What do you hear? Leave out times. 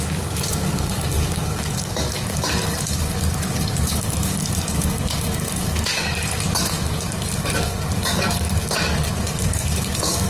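Dried anchovies sizzling as they fry in oil in a stainless steel wok, with a steady hiss throughout. A metal spatula scrapes and knocks against the wok now and then, most often in the first two-thirds.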